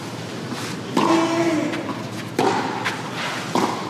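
Tennis ball struck back and forth by rackets in a baseline rally, four shots about a second and a half apart, each with a short echo from the arena. A player grunts on the second shot, over a low murmur from the crowd.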